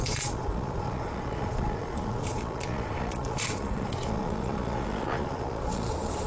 Sound effects > Natural elements and explosions
GOREBone-Blue Snowball Microphone, MCU Breaking Bones, Simulated Using Celery Sticks Nicholas Judy TDC
Bones breaking. Created using breaking celery sticks.
Blue-brand, bone, crack, foley